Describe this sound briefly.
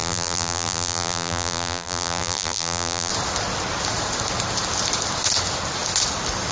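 Soft crackling: a steady hiss with scattered small crackles and ticks and a few louder pops.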